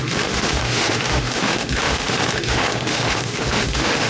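Plastic gallon Ziploc bag crinkling as it is shaken and turned with fish and a flour coating inside, an irregular run of rustles and crackles.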